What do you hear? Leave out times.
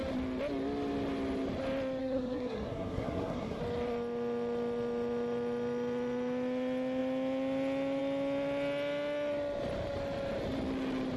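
Suzuki GSX-R 1000 inline-four engine running at a steady cruise. Its note rises and falls slowly over long stretches, with several abrupt steps in pitch along the way.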